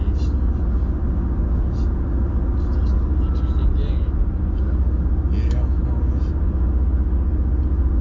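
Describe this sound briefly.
Steady low engine and tyre rumble inside a moving vehicle's cabin while driving at city speed, with occasional faint clicks.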